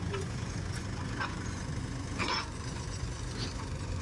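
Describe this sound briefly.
Diesel engine of a JCB backhoe loader running steadily as it digs and loads soil into a tractor trolley. Scattered knocks sound over the engine.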